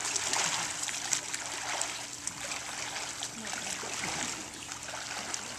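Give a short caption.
Water splashing from a swimmer's freestyle arm strokes, legs held still on a pull buoy, the splashes coming in repeated surges with each stroke.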